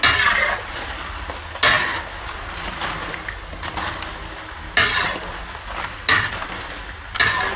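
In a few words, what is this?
spatula and wok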